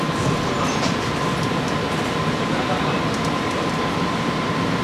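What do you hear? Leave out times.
Hitachi IGBT VVVF inverter and traction motors of a JR Kyushu 817 series 3000 electric train, heard from inside the car.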